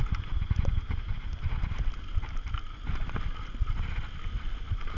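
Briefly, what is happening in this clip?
Mountain bike ridden over a rough dirt trail: steady wind rumble on the microphone with tyre noise and frequent small knocks and rattles from the bike over bumps.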